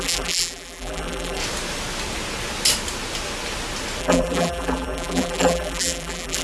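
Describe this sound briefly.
Pliers clicking and scraping against a metal fitting cap on an air-conditioning evaporator as the cap is worked loose, a string of irregular sharp metal ticks and clicks.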